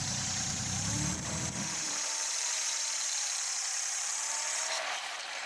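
Compact wheel loader's engine running, its pitch rising and falling with the throttle, under a steady high hiss. The deep engine tone drops away abruptly about one and a half seconds in.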